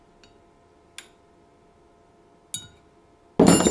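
Metal parts clinking as a steel rod is handled against the shaper's feed mechanism. Two sharp ringing clinks come about a second and a half apart, then a louder clattering clank near the end.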